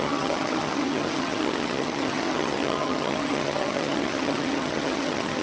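Steady mechanical din of an enclosed CNC machine running, heard through its guarding, with faint voices in the background.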